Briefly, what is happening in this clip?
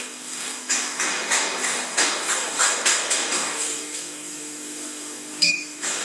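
Steady electrical hum of a body RF slimming machine, with irregular knocks and rubbing as the corded handpiece is worked over the skin.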